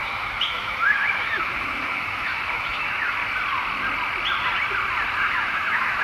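Dense chorus of many birds whistling and chirping, made of quick rising and falling notes that overlap steadily throughout.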